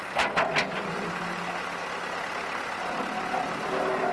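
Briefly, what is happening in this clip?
Case backhoe's four-cylinder diesel engine running steadily.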